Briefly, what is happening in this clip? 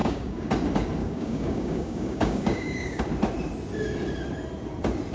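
JR Kyushu 787 series electric train rolling into the platform over points, its wheels clacking across rail joints.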